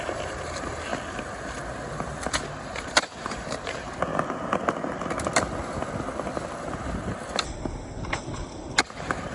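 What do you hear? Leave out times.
Skateboard wheels rolling over stone tile paving, with several sharp clacks as the board pops and lands on tricks onto the concrete ledges.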